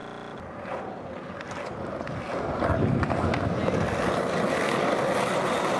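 Skateboard wheels rolling over rough asphalt, a steady rumble that grows louder about two seconds in and stays loud. A short buzzing tone sounds at the very start.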